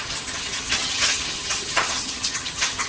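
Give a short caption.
A continuous hiss with many small crackles and pops, like sizzling.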